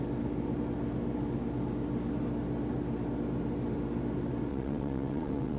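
A steady low hum with a constant hiss under it, unchanging throughout: background noise with no distinct event.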